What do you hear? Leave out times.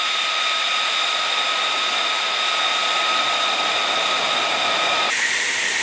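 F-35 Lightning II's single F135 turbofan running at ground idle: a steady rushing noise under a high whine of several held tones.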